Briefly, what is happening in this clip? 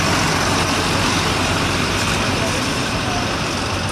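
Heavy lorry towing a fairground trailer drives slowly past at close range: a steady low diesel engine note under road and tyre noise, easing off gradually as it goes by.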